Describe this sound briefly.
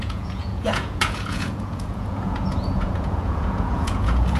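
Clear plastic suspended water dispenser clicking and knocking against the wire bars of a metal cat cage as it is worked into place, in irregular clicks.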